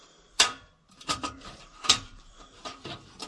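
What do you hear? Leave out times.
Irregular clicks, knocks and light rattles of hands and tools handling parts and wiring inside a gas furnace's sheet-metal cabinet.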